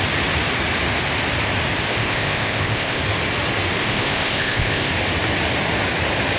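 Steady rushing noise of water falling over a waterfall.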